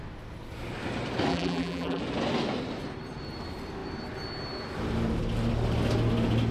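A large vehicle's engine running, with a steady hum that grows louder about four and a half seconds in, over rustling and swishing as rope is hauled tight across a truck's tarpaulin.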